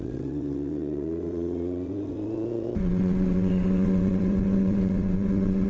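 Motorcycle engine accelerating, its pitch rising steadily for about three and a half seconds. It cuts abruptly to a second sport motorcycle running at a steady engine speed while cruising, a louder, even tone with road and wind noise.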